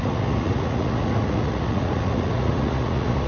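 Zenith STOL CH 701 in flight: its Rotax 912ULS four-cylinder engine and propeller give a steady low drone over a broad rush of air noise.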